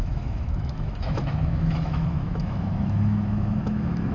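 Road traffic: a motor vehicle's engine hum, low and steady from about a second in, over a constant low rumble of wind on the microphone of a moving bicycle, with a few faint clicks.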